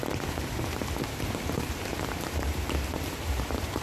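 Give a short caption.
Steady rain falling, a dense even hiss with many separate drops ticking sharply close by.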